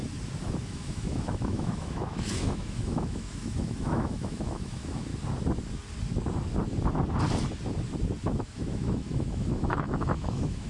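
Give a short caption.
Wind buffeting the microphone.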